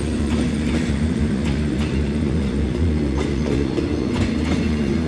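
Diesel railcar train rolling past at low speed: a steady engine drone under the clicking of wheels over rail joints.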